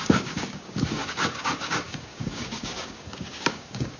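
Fingertips rubbing denim fabric against a painted wooden box: faint, irregular scratching and rustling of the cloth, in short strokes a few times a second.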